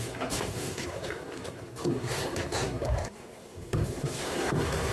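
Pots and metal utensils clattering while pasta cooks: a slotted skimmer knocking against a pot of boiling water, then, after a short break, a clank and hot water splashing through a plastic colander into a steel sink, with one sharp knock near the end.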